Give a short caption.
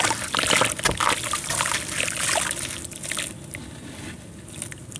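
Hands crumbling gritty red dirt into a basin of muddy water: crunching and trickling as the grains fall in, with sloshing and splashing as the wet clay paste is squeezed.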